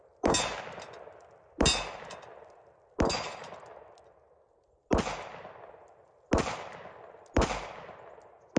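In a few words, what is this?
gunshot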